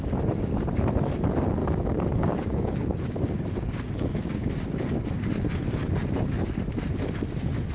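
Wind buffeting the microphone as a steady low rumble, over the sputtering splash of an air-lift hand-drilled well: air driven down a 2-inch PVC drill stem pushes sandy water and cuttings out of the stem's top spout onto the mud pit.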